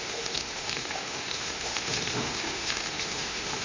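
Freshly sliced onions frying in hot mustard oil with whole spices in a large aluminium pot: a steady sizzle full of small crackles, stirred with a metal slotted spoon. This is the start of sautéing the onions for masala rice.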